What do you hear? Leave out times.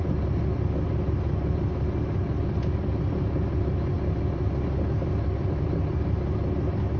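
Caterpillar C13 ACERT diesel engine of a 2009 NABI 416.15 transit bus, heard from inside the bus, running steadily with the radiator fan on. A few brief clicks and rattles come through.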